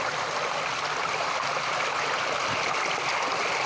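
Pond water gushing out of a drain opening under pressure: a steady rush of splashing, foaming water that grows a little louder.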